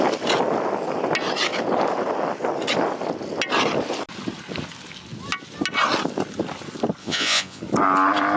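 Potatoes and meat sizzling in a large metal kazan while a metal ladle scrapes and clinks against the pot, the sizzle loudest in the first half. Near the end a cow moos briefly.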